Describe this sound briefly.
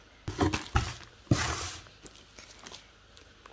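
Handling sounds of velvet dust-bagged handbags being lifted out of a cardboard box and set on the floor.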